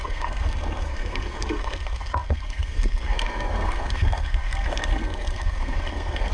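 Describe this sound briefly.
Underwater ambience: a steady low rumble of moving water with scattered faint clicks.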